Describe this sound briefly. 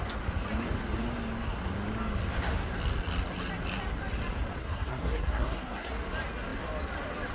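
Farm tractor engines running as they tow wrecked banger cars, with indistinct voices behind. The sound changes abruptly a few times where the footage is cut.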